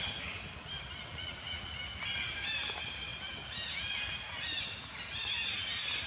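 Macaques calling: many short, high-pitched squeaks and squeals in quick series, over a steady low rumble.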